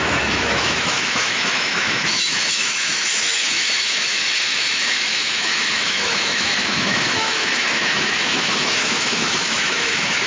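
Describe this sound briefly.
Freight train of open-top hopper cars rolling past close by: a steady high hiss of steel wheels on the rails.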